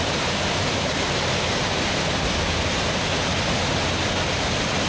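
Steady rush of water cascading down a rocky forest stream.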